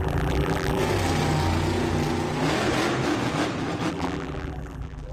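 Monster truck engine running loudly and revving, with a louder surge about two and a half seconds in, echoing in an indoor arena.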